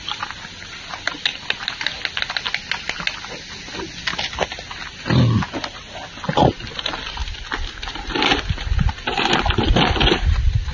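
Wild boar hooves clicking rapidly on pavement for a couple of seconds as a boar trots past. Scattered grunts and rustling follow as boars and piglets root through rubbish.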